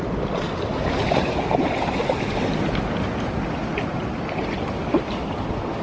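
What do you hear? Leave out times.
Shallow rocky stream running steadily over stones, with a few faint clicks and knocks scattered through it.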